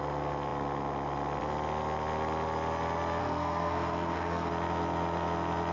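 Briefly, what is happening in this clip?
Paramotor engine and propeller running steadily in flight.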